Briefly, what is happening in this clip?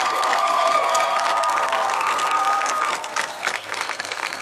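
Audience applauding and cheering.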